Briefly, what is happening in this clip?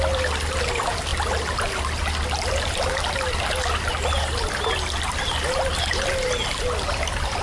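A stream trickling and gurgling steadily.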